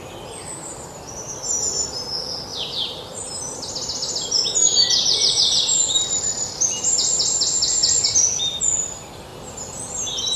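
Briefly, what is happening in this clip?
Birds singing.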